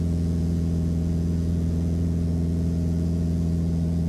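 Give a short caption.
Steady cabin drone of a light single-engine propeller airplane in flight, its piston engine and propeller running at a constant pitch.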